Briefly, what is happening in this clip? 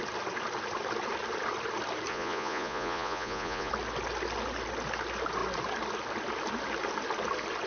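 Shallow, rocky mountain stream running over stones and pebbles in small riffles: a steady, even rush and babble of water.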